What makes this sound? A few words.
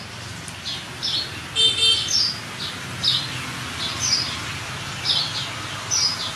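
rooster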